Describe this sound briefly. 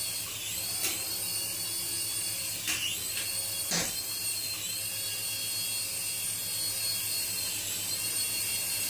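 Toy RC helicopter's tiny electric motors and coaxial rotors whining at a high pitch.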